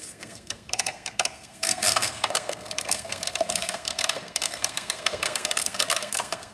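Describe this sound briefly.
Hands working a dismantled inkjet printer's plastic and metal parts.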